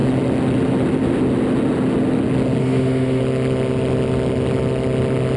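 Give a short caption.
Butterfly Monarch gyroplane's engine and propeller running steadily at cruise power in flight, heard from a camera on the aircraft.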